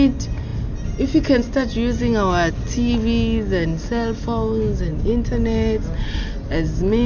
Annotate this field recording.
The terrace of the BAT centre. Overlooking Durban's port. Jazz form the Cafe Bar. And April's elections in South Africa approaching. The Durban poet, writer and activist Faith ka-Manzi talks about her vision of complete freedom and her wish for political education of young people. Attitudes of "don't say a word!" are lingering not only in old township stories; which, none the less, she also tells. Faith ka-Manzi has been engaged in numerous political campaigns and is particularly concerned about issues of gender and sexual rights.